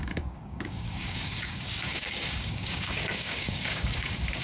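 Small clicks and knocks of a chainsaw being handled and turned over by hand with its engine off, over a steady high hiss.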